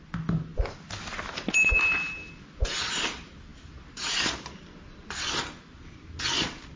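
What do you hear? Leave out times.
Machete blade knocking against a wooden block a few times.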